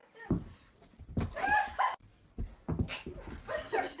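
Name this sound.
dog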